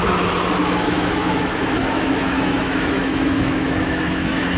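Steady low mechanical hum, two constant tones over a noisy background haze, keeping an even level throughout.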